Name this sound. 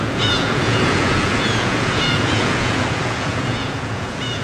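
audience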